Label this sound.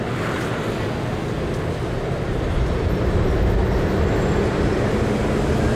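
traffic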